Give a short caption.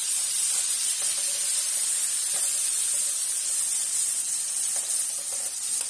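Wet onion paste hitting hot oil in a kadai.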